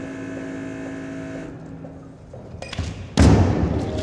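Steel cocktail shaker: one loud thump about three and a half seconds in as it is closed up, ringing briefly, then ice starting to rattle inside as it is shaken near the end. Before that, a steady hum dies away about two seconds in.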